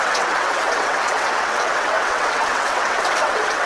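Heavy rain falling steadily on a road and foliage, an even hiss with a few sharper drop ticks scattered through it.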